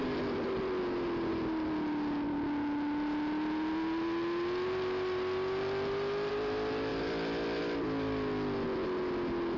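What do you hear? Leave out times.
Race car engine heard from a camera on board the car while it laps an oval.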